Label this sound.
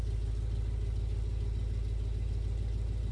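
truck engine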